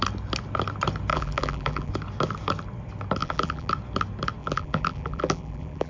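Metal spoon clicking against the sides of a small plastic cup while stirring gelatin into water, about three to four quick clicks a second. The clicks stop about five seconds in.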